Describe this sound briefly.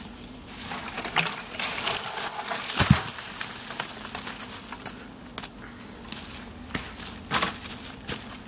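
A small dead conifer comes down.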